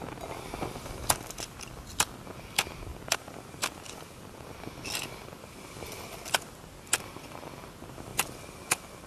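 A hand-held fire-starter striker struck again and again over a fire-starter cube: about a dozen sharp, irregular clicks and one short scrape about halfway through. The cube does not catch; it only smokes.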